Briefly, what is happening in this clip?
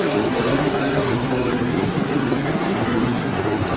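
A field of IMCA dirt-track race cars running laps, a continuous engine drone whose pitch wavers as the cars throttle on and off.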